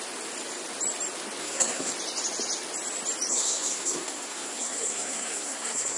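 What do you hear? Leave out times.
Black-capped chickadees calling to each other from the trees: faint, high, thin notes in quick runs over a steady outdoor hiss.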